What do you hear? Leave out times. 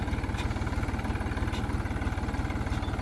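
Tractor engine running steadily while it pulls a plastic-mulch-laying implement along a field bed.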